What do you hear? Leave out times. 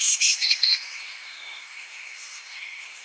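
Black-capped chickadee calling.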